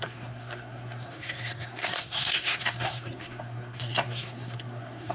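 Paper pages of a handmade junk journal rustling as they are turned by hand, several rustles in the middle with a few soft ticks.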